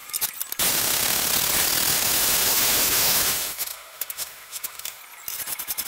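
Angle grinder with a flap disc grinding steel, an even hiss from about half a second in to past the middle. Then steel parts clicking and rubbing as the lathe carriage plate is set and slid by hand on its ways.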